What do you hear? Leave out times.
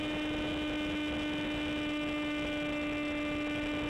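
Electric pusher motor and propeller of an F-27Q Stryker flying wing, heard from its onboard camera in flight: a steady whine that sags slightly.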